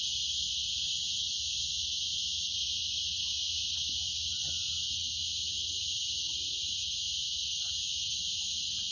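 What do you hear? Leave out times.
Insects buzzing in a steady, high-pitched chorus that does not let up, with a few faint knocks beneath it.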